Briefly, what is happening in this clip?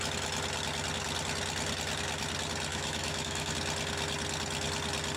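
Rotec radial aircraft engine idling steadily, turning the propeller.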